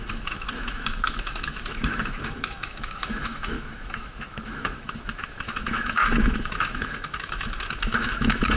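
Paintball markers firing in quick, irregular sharp pops, coming thicker and louder as a rapid volley near the end.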